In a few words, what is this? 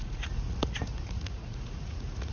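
campfire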